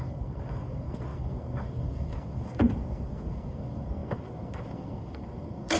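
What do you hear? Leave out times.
Low steady background noise with faint scattered clicks.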